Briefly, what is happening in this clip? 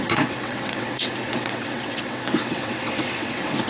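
Kitchen utensils and dishes being handled: scattered, irregular clinks and knocks over a faint steady hum.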